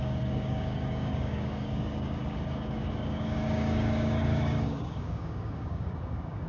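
Turbocharged Toyota Tundra 5.7L V8 heard from inside the cab while cruising, a steady engine note. About three and a half seconds in it gets louder with a rising rushing hiss, then the engine note and hiss drop suddenly about five seconds in, as if the throttle is let off.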